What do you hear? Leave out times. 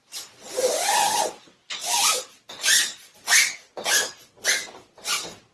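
Velvet curtain panel being pushed along a curtain rod through its rod pocket.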